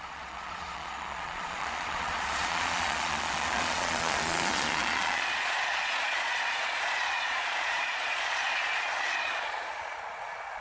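Freight train passing close by on an electrified main line. The sound swells to its loudest about three and a half to four and a half seconds in with a falling pitch as the head of the train goes by. Covered sliding-hood wagons then roll past with steady wheel-on-rail noise and a thin high whine that slowly sinks in pitch.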